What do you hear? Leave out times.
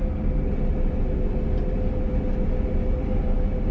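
John Deere 9760 combine running steadily while harvesting barley, heard from inside the cab: an even machine drone with a steady hum.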